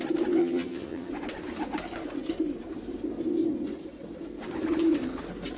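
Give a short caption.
A flock of racing pigeons cooing together, a steady chorus of many overlapping low coos, with scattered sharp clicks among them.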